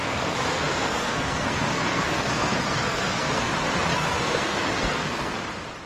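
A jungle stream in flash flood, running loud and steady, swollen and muddy after heavy rain. It fades out near the end.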